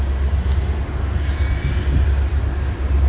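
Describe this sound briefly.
Diesel locomotive of an approaching Union Pacific freight train, a steady low engine rumble.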